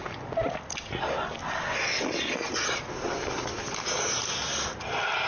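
Close-miked wet chewing and lip-smacking on spiced sheep's head meat, with sticky tearing as the cooked head is pulled apart by hand. A few breathy puffs, strongest near the end, as she breathes over food that is still very hot.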